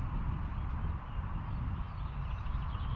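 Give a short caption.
A golf wedge striking a ball out of damp rough.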